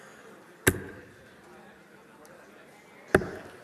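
Two darts striking a Winmau Blade 6 bristle dartboard, each a sharp, short impact, about two and a half seconds apart, over faint arena background noise.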